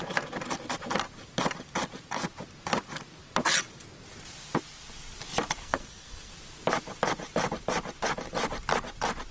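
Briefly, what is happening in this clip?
Cleaver chopping onions on a wooden cutting board: quick runs of sharp knocks in bouts with short pauses.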